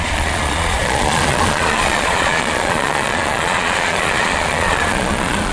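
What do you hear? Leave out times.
A pair of Class 37 diesel locomotives, with their English Electric V12 engines, haul the overhead-line test train past at speed.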